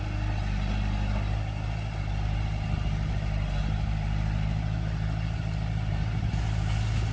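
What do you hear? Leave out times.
Bulldozer's diesel engine running steadily, with a few light clicks.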